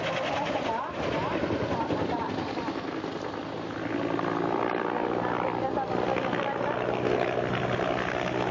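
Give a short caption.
Bell AH-1S Cobra helicopter flying a display overhead.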